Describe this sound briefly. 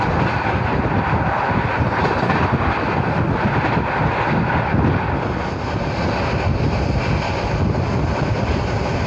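Express passenger train running at speed, heard from aboard: a steady rush of wheels on rail and wind noise.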